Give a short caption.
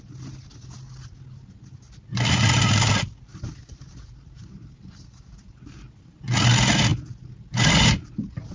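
Sewing machine top-stitching a curved seam through fabric in four short runs.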